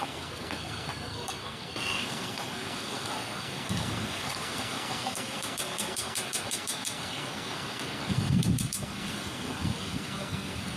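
Metal kitchen tongs clicking against a wire-mesh strainer and a pan as broccoli is scooped out of hot water: a quick run of about eight light taps, then a second short cluster of clicks over a dull low sound.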